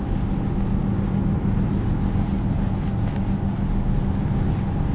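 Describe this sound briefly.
Duster wiping marker writing off a whiteboard, with repeated rubbing strokes over a steady low hum.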